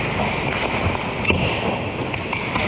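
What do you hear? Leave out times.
Ice hockey play on an indoor rink: skate blades scraping the ice and sticks clacking against the puck and each other over steady arena noise, with a few sharp clicks.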